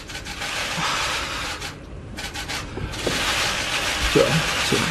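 A man breaking down in tears at a microphone: ragged, shaky breathing and sniffling. Near the end come two brief catches of the voice as he sobs.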